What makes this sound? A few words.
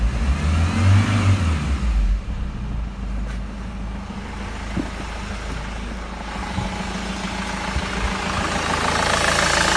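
diesel engine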